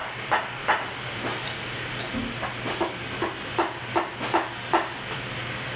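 Steel lasting pliers tapping the toe lining down over a boot last: a dozen or so sharp metal-on-leather taps, about two a second, stopping about four and a half seconds in. A steady low hum runs underneath.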